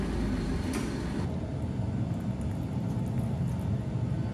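Hyster forklift's engine idling steadily, with a single sharp click about a second in.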